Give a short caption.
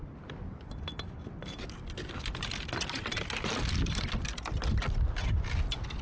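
Hand saw cutting through dead ash wood with rapid back-and-forth strokes, in spells.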